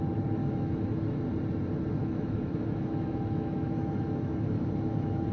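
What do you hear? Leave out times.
Boeing 777-200LR's GE90 turbofan engines during the climb after takeoff, heard inside the cabin: a steady drone with a constant whine over it.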